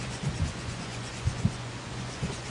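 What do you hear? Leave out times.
A straight razor being honed by hand on a wet Shapton 8,000-grit stone: the steel blade rubs and scrapes over the stone in repeated strokes, refining the bevel.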